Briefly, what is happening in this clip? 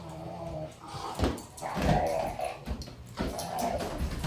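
Several dogs, among them a Rottweiler and an American Akita, playing together with repeated bouts of dog vocalizing and panting.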